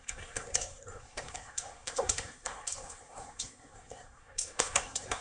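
Computer keyboard being typed on: irregular, quick key clicks as a line of code is entered, over a low steady hum.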